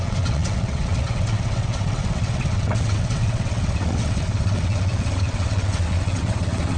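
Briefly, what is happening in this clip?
Engine of a small narrow-gauge diesel locomotive running steadily, heard close to its engine casing: a constant low rumble.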